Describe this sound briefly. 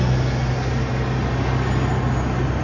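Diesel semi-trucks rolling past, their engines giving a steady deep drone.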